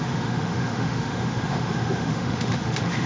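Steady low mechanical hum, like an air conditioner running, with a few light clicks about two and a half seconds in.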